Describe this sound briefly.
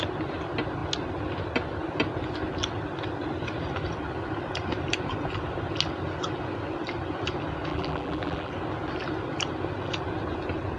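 Eating rice and chicken curry by hand from a steel plate: fingers mixing and scraping the food on the plate, and chewing.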